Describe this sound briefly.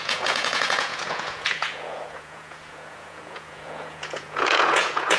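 Paintball markers firing in rapid bursts.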